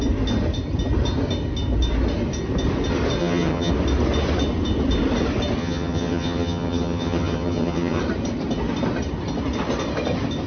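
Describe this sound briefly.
BNSF double-stack intermodal freight train rolling past close by, its container well cars rumbling steadily on the rails. Repeated clicks from the wheels run throughout.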